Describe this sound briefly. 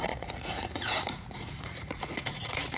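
Small cardboard box of a die-cast model car being opened and unpacked by hand: card sliding and scraping, with many sharp clicks and rustles.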